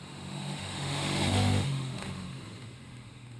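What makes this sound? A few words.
motorcycle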